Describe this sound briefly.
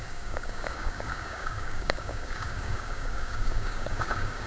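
Canoe being paddled: paddle strokes and splashing over the steady rush of flowing water, with a few short sharp clicks and knocks scattered through.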